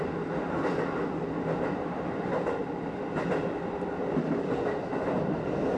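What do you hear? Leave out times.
Running noise of an Aonami Line electric train heard inside the driver's cab: a steady rumble and hum of wheels and motors with rail-joint clicks.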